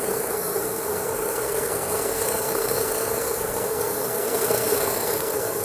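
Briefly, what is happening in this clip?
Pressure washer running through a round surface cleaner on stamped concrete.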